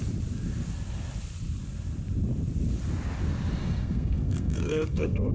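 Wind buffeting the microphone as a steady low rumble, with a brief man's voice near the end.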